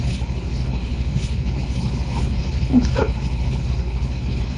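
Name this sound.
puppy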